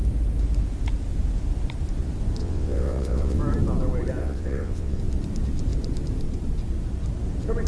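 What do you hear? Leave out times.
Steady low rumble of outdoor background noise.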